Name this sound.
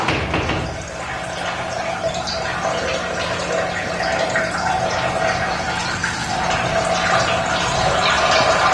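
urination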